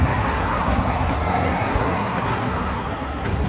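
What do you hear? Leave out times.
Wind gusting on the microphone, with cars passing now and then on the two-lane highway alongside.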